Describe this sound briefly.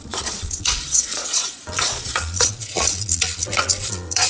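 Wooden spoon stirring uncooked rice grains around a nonstick pot: repeated irregular scraping and rustling strokes as the grains are turned.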